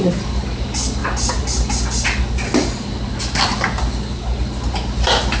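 Hard plastic and metal parts of an airsoft rifle being handled: scattered light clicks and knocks, with one sharper click a little over four and a half seconds in as the grey combustion-chamber tube is fitted onto the rifle body. A steady low hum runs underneath.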